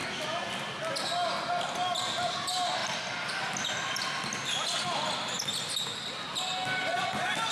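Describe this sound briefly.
Indoor basketball game sounds echoing in a large gym: many short high squeaks of sneakers on the court, a ball bouncing on the floor, and voices calling out from players and spectators.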